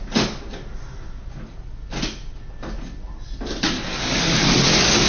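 A few light clicks, then from about four seconds in a rising, hissing rolling noise that grows louder toward the end: a Hot Wheels die-cast vehicle's wheels speeding down a plastic track.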